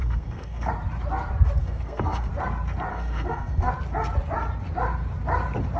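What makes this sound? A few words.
dog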